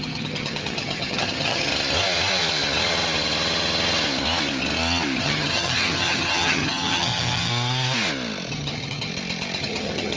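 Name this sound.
chainsaw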